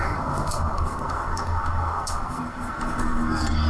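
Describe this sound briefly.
Stylus scratching and tapping on a drawing tablet as brush strokes are laid in, with many short light clicks throughout.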